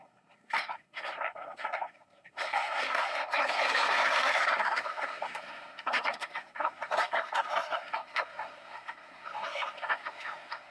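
Balls rolling and rattling around the plastic tracks of a stacked tower-of-tracks cat toy as it is held up and tilted. A continuous rattle starts suddenly about two seconds in and fades a few seconds later, followed by scattered quick clicks.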